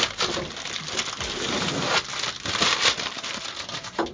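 Clear plastic packaging wrap crinkling and rustling as it is handled and pulled away, a dense crackle with a short lull about two seconds in.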